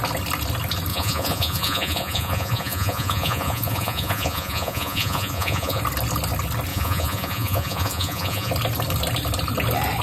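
Kitchen faucet running steadily into a stainless steel sink, the stream splashing over a wet puppy's coat as it is rinsed.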